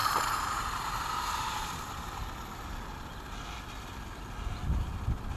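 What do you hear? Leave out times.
Radio-controlled car driving fast over asphalt, heard from on board.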